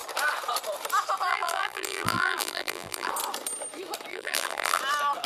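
Beyblade spinning tops battling in a plastic stadium just after launch, with many sharp clicks as they clash, under children's excited shouting and chatter.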